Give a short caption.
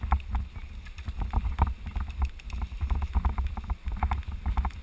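Mountain bike riding over a rough dirt trail: a dense, uneven clatter of the bike rattling over bumps and roots, over a steady low rumble.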